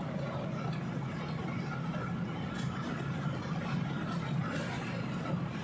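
Boat engine running steadily, a low even rumble.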